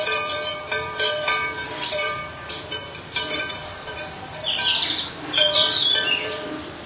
Cowbell, crickets, and birds calling. Matched Stereo Pair (Clippy XLR, by FEL Communications Ltd) into Sound Devices Mixpre-3. Recorded at Mudá (Palencia province, north Spain).